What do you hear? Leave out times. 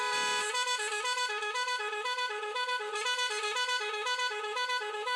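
Magic 10 multi-tone electric car horn, a 410 Hz and 510 Hz horn pair driven by a control module.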